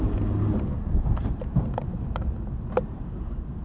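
London Underground Bakerloo line 1972 Stock tube train moving off. A low rumble fades in the first second, followed by a scatter of sharp clicks and knocks from the wheels and track, the loudest about three seconds in.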